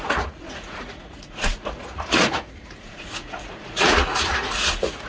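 Rustling and shuffling of clothing and feet as people move about on a carpeted floor, heard as a few short, irregular bursts of noise.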